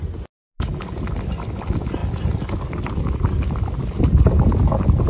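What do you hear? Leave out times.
Hōtō broth of root vegetables and shiitake boiling hard in a large black pot over a wood fire.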